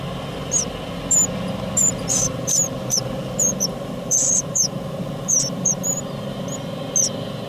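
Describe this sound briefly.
Great tit nestlings begging in the nest box.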